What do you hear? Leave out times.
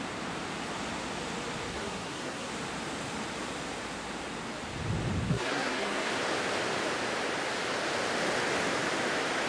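Small waves breaking and washing on a sandy beach, a steady rushing hiss.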